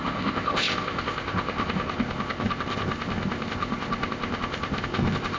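Small boat's engine idling with a steady, pulsing hum while a lobster pot is hauled up. A brief hiss about half a second in, and a heavy thump near the end as the pot comes up against the boat's side.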